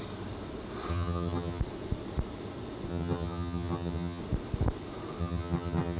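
About a dozen short, sharp knocks or clicks at irregular intervals over a steady low background hum. The loudest come about four and a half seconds in.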